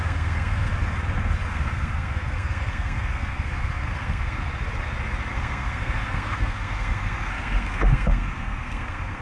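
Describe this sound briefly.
Honda CB500X parallel-twin motorcycle engine running on the move, a steady low hum under wind and road noise.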